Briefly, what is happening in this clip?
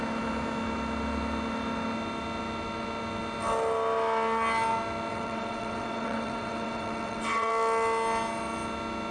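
Beta automatic key cutting machine running with a steady motor hum while its cutter works an FO21 Tibbe key blank.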